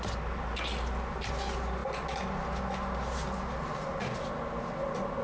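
Light knocks and clicks at irregular intervals, the sharpest about four seconds in, over a low steady hum that stops at about the same moment.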